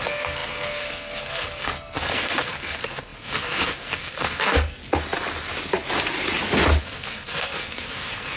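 Bubble wrap and plastic packaging crinkling and rustling as a gift is unwrapped by hand, with three louder crinkles in the second half.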